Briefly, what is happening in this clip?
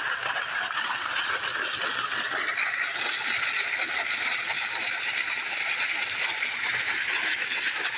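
Water gushing in a thick jet from an irrigation pump's outlet pipe and splashing onto the ground, a loud steady rush, with the pump's motor running underneath.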